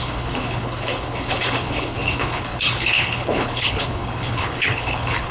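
Mouth sounds of a man eating seafood boil: scattered short, sharp smacks and clicks, a dozen or so, the loudest a little past halfway and near the end, over a faint steady low hum.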